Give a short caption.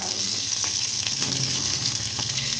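Cauliflower florets sizzling and crackling steadily as they shallow-fry in hot oil in a steel kadai, with a steel spatula stirring them in the pan.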